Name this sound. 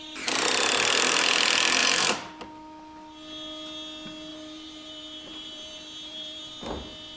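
cordless drill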